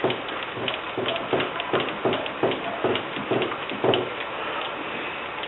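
Paintbrush dabbing resin into wet fiberglass cloth in a mold, laminating the first layer: a run of quick, even dabs about three a second that stops about four seconds in.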